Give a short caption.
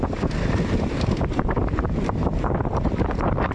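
Wind buffeting the microphone of a mountain bike descending a downhill trail at speed, mixed with a constant rattle and clatter of the bike over rough ground.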